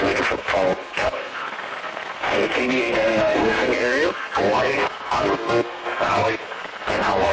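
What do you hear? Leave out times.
A weather radio broadcast: a voice reading a forecast, heard through a radio receiver with a noisy hiss between phrases.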